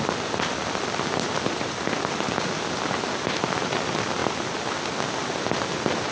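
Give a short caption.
Pyrotechnic waterfall, two 4.5 m curtains of falling sparks, burning with a steady hiss dotted with sharp, irregular crackles and pops.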